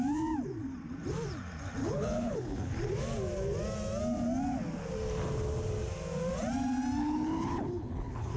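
Electric motors of an FPV freestyle quadcopter (four T-Motor F40 III, 2400KV) whining as the drone flies, the pitch swooping up and down with the throttle: several quick rises and falls, then a long climb that cuts sharply down about seven and a half seconds in.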